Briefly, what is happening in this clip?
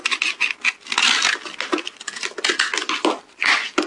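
Utility-knife blade scraping across the grid-scored surface of a bar of dry soap, shaving and breaking off crumbs with a crisp crackling crunch.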